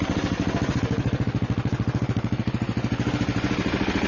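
2008 Husqvarna TE510's single-cylinder four-stroke engine idling cold, just after an electric start, with a steady, even exhaust beat.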